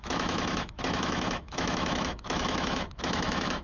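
A car's electric door-locking mechanism, worked from the key fob, chattering in five rapid rattling bursts of about half a second each, repeating with short gaps: a malfunctioning door actuator.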